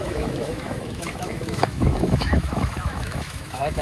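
Wind rumbling on the microphone while walking outdoors, with scattered voices of people nearby. The rumble swells loudest about two seconds in.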